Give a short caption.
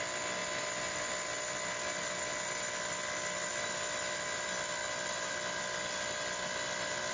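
Gold ore processing machinery running steadily, with electric motors, conveyor and vibrating ore feeder giving a continuous high-pitched whine.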